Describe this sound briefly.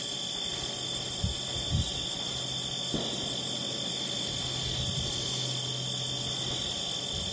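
Continuous high-pitched insect chorus.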